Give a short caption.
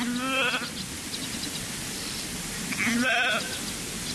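Sheep bleating in a hill-farm field recording.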